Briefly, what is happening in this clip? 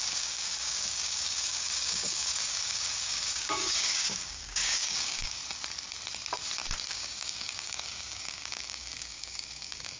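Beef steak sizzling as it sears in an enamelled cast-iron pan, a steady fat-and-juice hiss.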